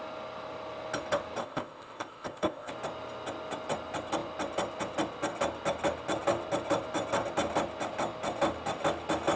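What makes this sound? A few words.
milling machine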